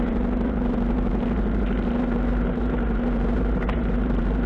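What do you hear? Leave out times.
1985 Suzuki GS 700 ES's four-cylinder engine idling steadily, close to the microphone.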